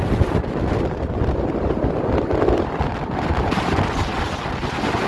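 Strong wind of over 30 knots buffeting the microphone: a loud, steady rumble with hiss above it.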